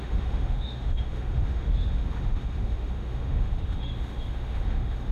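Wind buffeting the microphone aboard a sailboat underway, a dense low rumble and rush of noise, with a few faint, short, high chirps now and then.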